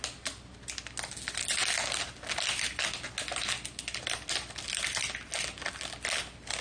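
Crinkling and small clicks of a thin packaging packet being handled and worked open in the fingers, coming in irregular bursts.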